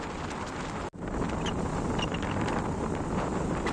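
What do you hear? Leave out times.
Wind rushing over the microphone of a rider on a moving motorcycle, with engine and road noise underneath.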